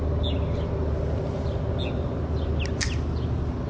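Small birds chirping: short high calls about once a second, with one sharper, brighter call about two and a half seconds in, over a steady low hum.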